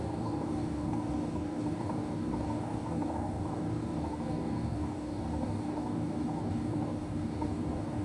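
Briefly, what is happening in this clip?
Tacchi HD 1000 heavy-duty CNC lathe running: a loud, steady machine hum with a strong constant low drone and fainter higher tones, unchanging throughout.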